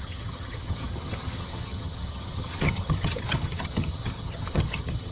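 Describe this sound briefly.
Kayak on the water.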